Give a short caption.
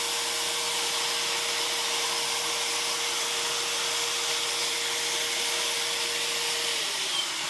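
Vacuum cleaner running steadily with a steady motor whine while a ballasting vacuum head is drawn along model railway track, sucking up loose ballast.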